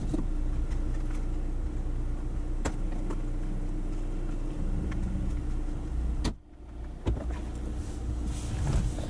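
Parked car with the engine running, heard from inside the cabin through an open door: a steady engine hum with a few light clicks. A door shuts sharply about six and a half seconds in and the hum becomes quieter and muffled, with another door thump near the end.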